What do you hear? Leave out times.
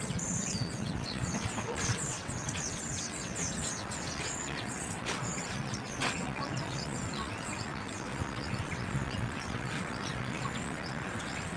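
Outdoor ambience with dogs playing.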